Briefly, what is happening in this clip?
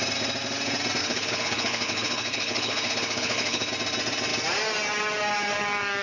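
Drag-racing motorcycle engine running loud at raised revs with a rapid firing rattle.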